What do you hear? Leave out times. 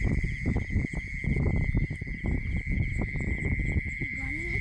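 A steady, high-pitched chirring of night insects throughout, over low rustling and thudding of footsteps through wet grass and mud.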